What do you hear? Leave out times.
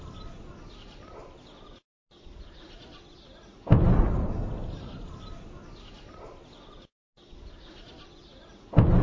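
Distant bomb explosions: a sharp thud.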